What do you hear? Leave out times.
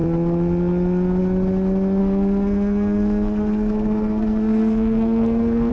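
Suzuki GSX-R1000's inline-four engine under way.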